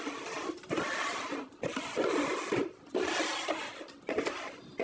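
Upturned plastic bowls slid and shuffled across a tabletop: several stretches of scraping, each about a second long, with a couple of sharp knocks of hand or plastic near the end.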